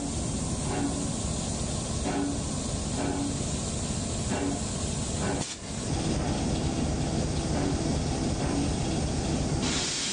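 Steam locomotive in steam, hissing, with a faint beat about once a second underneath. A louder burst of steam hiss comes near the end. The sound cuts out briefly twice.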